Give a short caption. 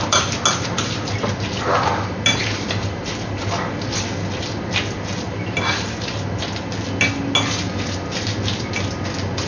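Metal fork stirring and mashing a thick fish-and-egg paste in a ceramic bowl, clicking and scraping against the bowl in irregular strokes.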